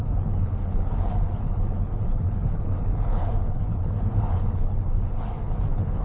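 Road noise inside a moving car: a steady low rumble of tyres and engine with an even hiss of air over it.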